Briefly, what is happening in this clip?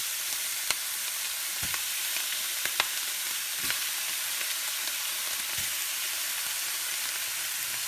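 Bacon-wrapped venison steaks sizzling and frying in a hot skillet over medium-high heat. The steady sizzle is broken by a dozen or so light knocks as more steaks are set down in the pan one after another.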